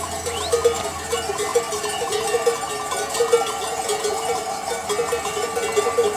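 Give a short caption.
Bells on a passing flock of sheep and goats, clanking irregularly and continuously as the animals walk.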